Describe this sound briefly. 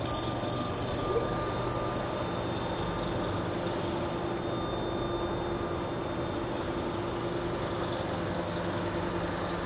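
Alstom TGV Duplex high-speed train standing at the platform, its onboard equipment giving a steady hum with a few held whining tones.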